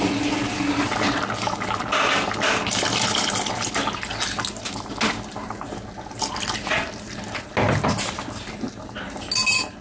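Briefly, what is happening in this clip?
Thick rice porridge (arroz caldo) bubbling in a pot on the stove.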